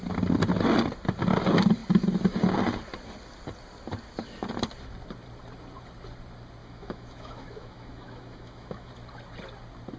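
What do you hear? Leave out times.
Footsteps crunching on snow.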